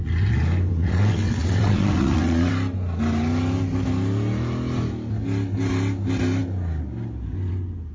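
Jeep Grand Cherokee engine revving hard under load during a tow-strap recovery of a stuck Grand Cherokee. The revs climb over the first few seconds and hold, then come in several quick blips before easing off near the end.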